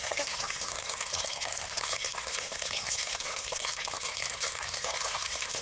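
Small vivarium waterfall: water trickling and splashing steadily down a rock face built from foam and grout.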